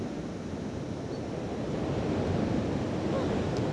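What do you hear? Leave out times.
Sea surf washing onto a sandy beach, with wind on the microphone.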